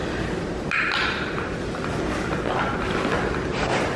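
A sharp click about a second in, followed by a fainter one, over a steady hiss of room noise.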